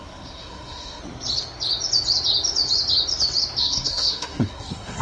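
A small songbird singing a quick run of short, high chirping notes, about four a second, for about three seconds. Near the end comes a brief, louder low sound.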